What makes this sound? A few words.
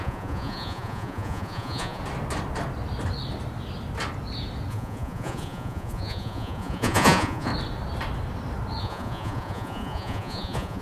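grill panels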